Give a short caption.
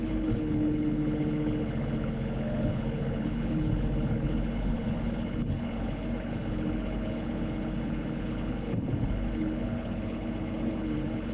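Case CX39B mini excavator's diesel engine running steadily while the hydraulics move the boom and arm, with a few sharp knocks.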